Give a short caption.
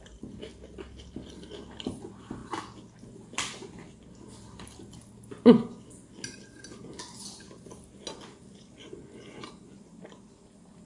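A person chewing and biting a candy bar, with soft mouth sounds and scattered short clicks.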